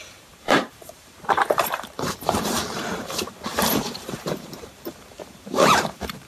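A hard plastic glasses case snaps shut with a single sharp click about half a second in. It is followed by a backpack pocket zipper being pulled, with fabric rustling and scraping as the bag is handled.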